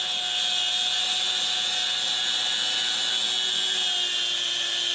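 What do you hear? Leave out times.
Electric angle grinder with a sanding disc grinding the rust-pitted steel head of an antique Plumb axe, throwing sparks. Its motor whine dips and recovers in pitch several times over a steady grinding hiss.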